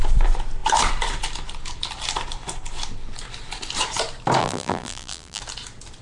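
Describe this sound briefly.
Hands tearing open and crinkling the clear plastic wrapper of a trading card pack, along with its small cardboard pack box, in irregular crackling rustles.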